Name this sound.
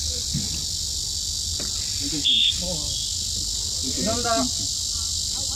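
cicada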